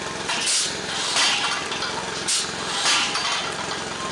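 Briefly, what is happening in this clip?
600 lb pneumatic pile driver cycling under air power.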